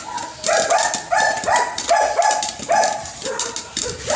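Corn kernels popping inside a lidded pot, with sharp scattered pops. Over them an animal gives a quick run of about seven short high calls, the loudest sound, fading out near the end.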